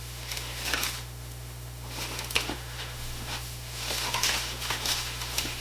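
Soft rustling of clothing and a small handbag being handled, with a few light clicks, over a steady low hum.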